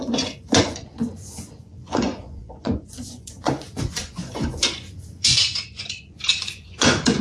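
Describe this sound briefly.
Big channel-lock pliers wrenching on a metal part clamped in a bench vise: irregular metal clicks, clanks and short scrapes.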